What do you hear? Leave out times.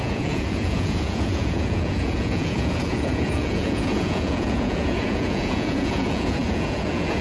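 Norfolk Southern manifest freight train rolling past at about 30 mph, a steady loud rumble of steel wheels on rail from the passing cars.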